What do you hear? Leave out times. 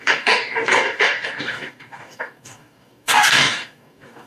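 Kitchen utensils and a small baking pan being handled as batter is put into the pan: a run of light knocks and scrapes.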